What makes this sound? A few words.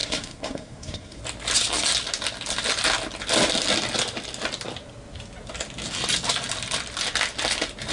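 card pack wrapper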